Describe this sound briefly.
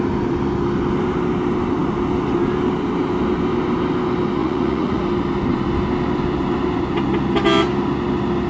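JCB 3DX backhoe loader's diesel engine running steadily as the front bucket pushes soil.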